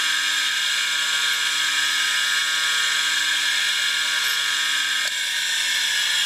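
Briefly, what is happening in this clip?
Small electric bench grinder running steadily while the brazed tip of a homemade lathe parting tool is ground against its wheel.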